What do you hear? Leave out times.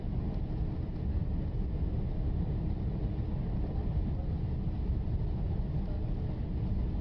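Inside a Tokaido Line commuter train car, the steady loud rumble of the train running on the rails.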